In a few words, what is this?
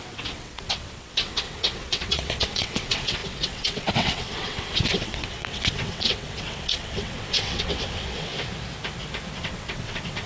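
clicks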